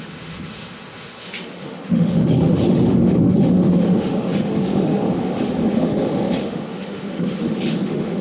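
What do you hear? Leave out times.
Steady rain falling.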